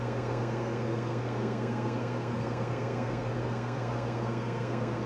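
Ventilation fan running with a steady low hum and an even airy noise.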